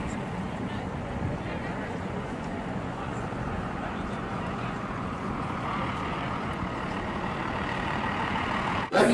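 Steady outdoor background noise of a street and a distant crowd, with faint voices in it. Near the end it cuts abruptly to louder, close-by voices.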